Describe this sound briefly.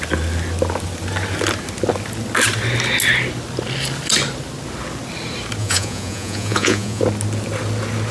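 A person eating off a styrofoam plate held to the mouth.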